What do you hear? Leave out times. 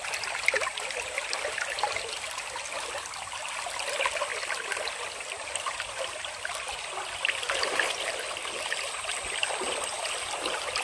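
Stream water flowing steadily, heard as an even rushing noise.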